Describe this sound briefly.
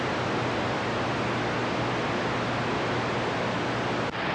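CB radio receiver hissing with steady band static between transmissions, the signal meter showing only a weak signal.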